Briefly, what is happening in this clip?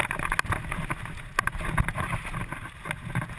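Mountain bike riding fast over a dirt singletrack: tyre rumble and rattling of the bike with wind on the microphone, a steady noisy rush dotted with many small knocks from the bumps.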